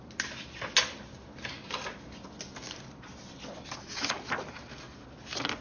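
A sheet of paper and a metal ballpoint pen being handled: a handful of short rustles and light taps, the loudest about a second in and again just after four seconds.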